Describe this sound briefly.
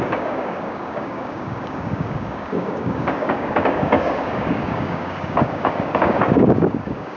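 Wind buffeting the camera's microphone: an uneven rumbling noise that swells in gusts, with scattered small clicks.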